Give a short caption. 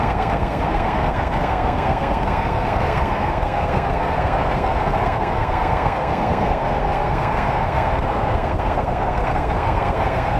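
Heavy wind buffeting on the microphone of a Honda CBF600 motorcycle on the move, a steady loud rush.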